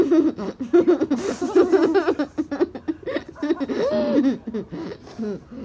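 Young girls giggling and snickering through closed mouths, laughter held back in short bursts, with a brief breathy snort about one and a half seconds in.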